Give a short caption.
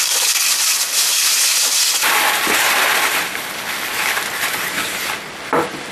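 Plastic bubble wrap crinkling and rustling as it is slit open and pulled off by hand, with many scattered sharp crackles and clicks. The handling turns into a steadier rustle later on.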